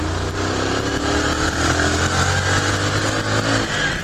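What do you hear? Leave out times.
Honda CG 150 Fan motorcycle's single-cylinder four-stroke engine running on the move, with wind rushing over the microphone.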